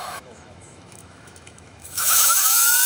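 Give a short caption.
Sur-Ron electric dirt bike doing a burnout.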